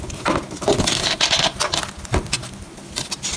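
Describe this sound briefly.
Thin plastic water bottle crinkling and scratching as hands cut and handle it, with irregular clicks and rustles.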